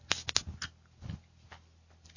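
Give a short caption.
Irregular short clicks and rustles with a few soft thumps, handling and movement noise from the person filming, over a faint steady low hum.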